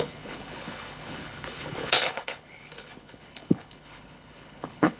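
Handling noise from small plastic toy figure pieces: scattered light clicks and knocks, with a short rustle about two seconds in.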